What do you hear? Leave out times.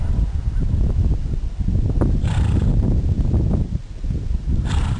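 Paso Fino stallion making three short calls.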